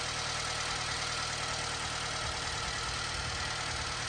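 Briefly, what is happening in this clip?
Subaru Sambar's rear-mounted 658 cc four-cylinder Clover 4 engine running steadily at idle.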